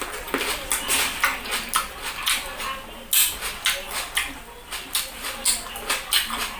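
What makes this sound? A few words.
chewing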